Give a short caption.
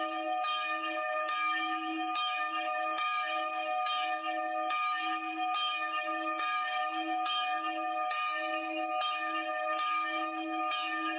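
A single church bell, cast in 1779 and 64.5 cm across, swinging and ringing alone, heard close up in the belfry.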